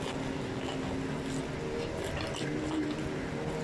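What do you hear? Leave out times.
A person chewing and biting a fried-chicken wrap and fries close to a microphone. Soft, wet mouth clicks and smacks go on throughout.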